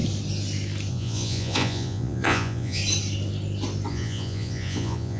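Hands squeezing and mixing moist bread crumbs on a plate: soft rustling and crumbling, with two sharp clinks about one and a half and two seconds in. A steady low hum runs underneath.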